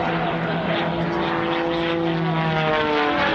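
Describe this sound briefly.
Propeller and engine of an MXS-RH aerobatic plane droning with a strong, even tone.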